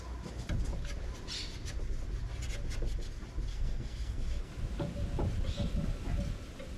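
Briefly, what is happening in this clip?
Rubbing and light handling noises as a wipe is drawn along the painted metal edge of a car's front trunk lid, with scattered clicks.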